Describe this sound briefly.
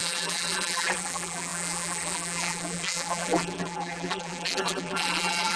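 A bird calling.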